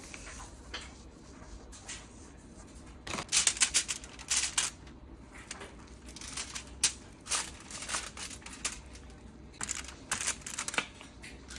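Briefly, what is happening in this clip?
Irregular crunching and crinkling as hands work a sticky oat-and-nut granola mixture and pack it into a foil-lined pan, with a few sharper, louder crinkles of the foil.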